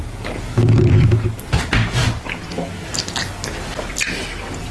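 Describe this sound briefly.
Close-up mouth sounds of eating fufu and egusi soup with goat meat by hand: wet chewing, lip smacks and finger sucking.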